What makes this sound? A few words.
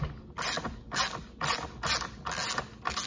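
ratcheting screwdriver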